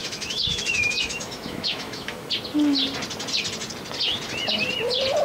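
Small songbirds chirping, faint: a string of short high chirps, with a couple of gliding, warbled notes about half a second in and again near the end.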